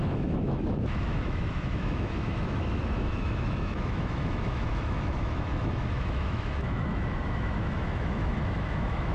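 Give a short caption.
Loud, steady wind rushing and buffeting over the microphone of a camera moving at road-riding speed.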